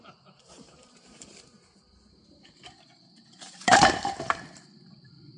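Old rotten wooden deck boards thrown onto a pile of boards in a fire pit. They land with a burst of clattering, knocking wood lasting about a second, a little before the end.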